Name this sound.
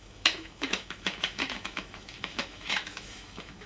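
bottle handling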